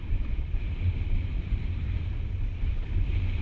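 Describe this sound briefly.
Wind buffeting the camera microphone over the rumble and rattle of a mountain bike running fast down a rough dirt trail.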